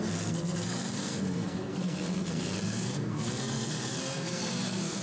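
Several demolition derby cars' engines running and revving at once, their pitches rising and falling over one another, under a dense noisy roar.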